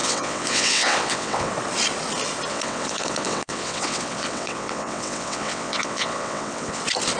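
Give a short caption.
Small clicks and knocks of 3D-printed compressor parts being handled and screwed together.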